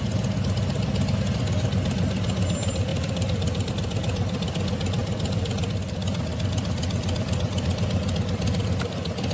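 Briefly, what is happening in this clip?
Cruiser motorcycle engine running steadily at low revs while the bike creeps along in slow traffic.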